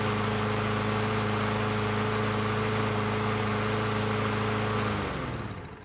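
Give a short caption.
Troy-Bilt push mower's Briggs & Stratton single-cylinder engine running steadily and evenly, with no sputtering, after its clogged carburetor fuel inlet was cleaned.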